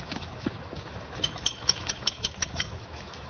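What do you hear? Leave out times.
A dog moving along a dirt trail: light scuffing and rustling.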